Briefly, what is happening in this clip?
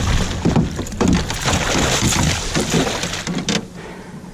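Water splashing beside a small fishing boat in two long bursts, with scattered knocks and a low rumble.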